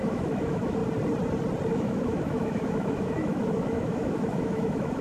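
Jet airliner cabin noise heard from a window seat beside the wing engine: the engines and airflow make a steady, even rush with a constant hum running through it.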